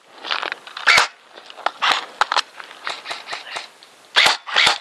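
Airsoft replicas firing single sharp shots, about nine in all: spaced singles at first, then three in quick succession near the end. Faint crackling handling noise lies between them.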